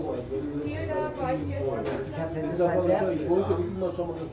Essen-Karnap, Deutschland - alt carnap
alt carnap, karnaper str. 112, 45329 essen
Essen, Germany